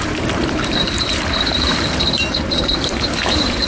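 Wind buffeting the microphone with small waves lapping at a rocky lake shore. A thin, steady high-pitched tone comes in about a second in, and there is one sharp click past the middle.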